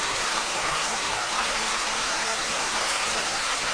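Brook flowing: a steady, even rush of running water.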